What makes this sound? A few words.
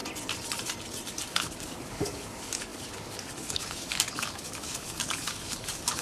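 room tone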